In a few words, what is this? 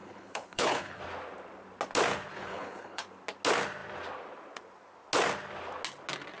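pistol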